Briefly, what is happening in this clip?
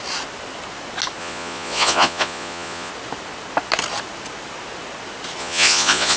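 Hands handling a Kinder Surprise egg's small plastic toy and its paper instruction leaflet: scattered sharp clicks and taps of plastic parts on a tabletop.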